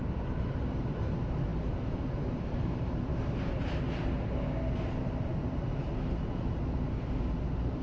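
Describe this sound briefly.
Tokyo Metro Marunouchi Line subway train running through a tunnel, heard from inside the front car: a steady rumble of wheels and running gear.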